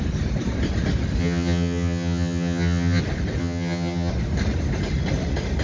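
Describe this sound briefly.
Wagons of a freight train rolling past: a steady rumble of steel wheels on rail, with repeated clicks as the wheels cross rail joints. The train is a mix of tank cars, boxcars and empty timber flatcars.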